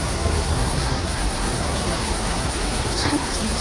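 Outdoor ambience: a steady low rumble with a fast, regular high-pitched pulsing, about ten pulses a second, that breaks off briefly about a second in.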